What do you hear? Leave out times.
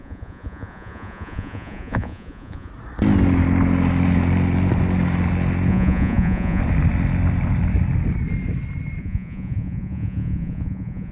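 Wind rushing on the microphone.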